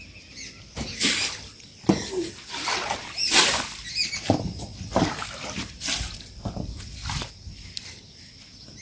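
Long-handled broom sweeping water and mud across a wet tiled floor: a series of irregular swishing, splashing strokes.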